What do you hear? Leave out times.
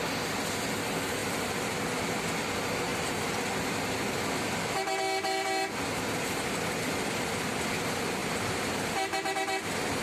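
Steady road and engine noise of a vehicle driving at speed on a highway, with two short horn honks.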